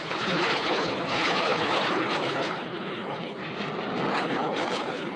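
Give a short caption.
CF-18 Hornet's twin General Electric F404 turbofans running in afterburner.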